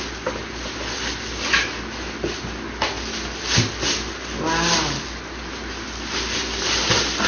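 Cardboard box being handled and pulled off a glass bottle wrapped in a plastic bag, with scattered light knocks, taps and rustling.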